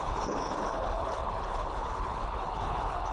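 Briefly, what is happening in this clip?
Floorball play: a few sharp knocks of sticks and the plastic ball, spread out, over a steady low rumble of game noise.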